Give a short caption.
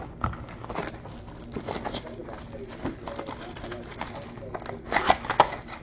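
Sports-card boxes and foil-wrapped card packs being handled: wrappers crinkling, with frequent irregular knocks and clicks as boxes are opened and packs and boxes are set down on a table.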